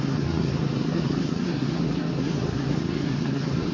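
An engine idling: a steady, even low hum that holds one pitch throughout.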